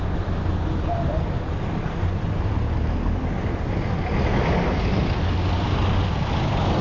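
Street traffic: passing vehicles with a steady low engine rumble, getting a little louder and busier about halfway through.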